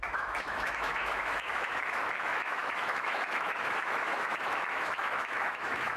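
Conference audience applauding, a dense steady clapping that begins abruptly and dies away near the end.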